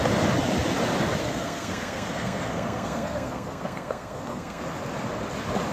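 Small waves breaking and washing up onto a sandy beach in a steady rush.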